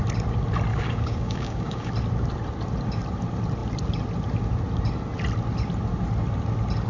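Water sloshing and dripping as a cast net is hauled in and gathered by hand in waist-deep river water, with many small splashes and drips, over a steady low rumble.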